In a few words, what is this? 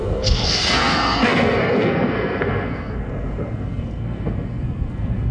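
lightning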